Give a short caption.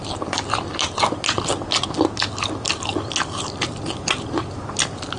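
KFC fried chicken leg being bitten and chewed close to the microphone: a run of irregular sharp crunches of the crispy breaded skin, with chewing between bites.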